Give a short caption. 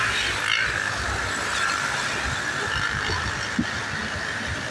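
Wind buffeting the microphone in irregular gusts over a steady rushing noise.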